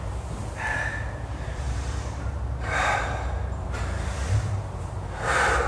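A person breathing hard through squat-to-bicep-curl reps with dumbbells: three forceful breaths about two seconds apart, one with each rep.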